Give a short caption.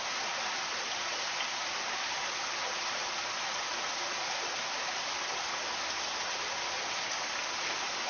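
Steady outdoor rushing hiss with a few short bird calls.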